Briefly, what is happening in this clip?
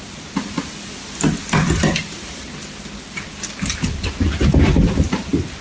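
Chihuahua puppy's claws clicking and pattering on a hardwood floor as it scrambles about, in two short flurries.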